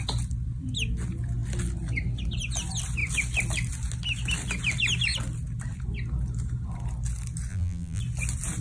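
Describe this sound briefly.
Five-week-old chicks peeping.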